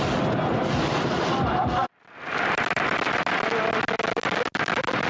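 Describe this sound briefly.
Automatic car wash running around the car, heard from inside the cabin: a steady loud rush of water spray and machinery.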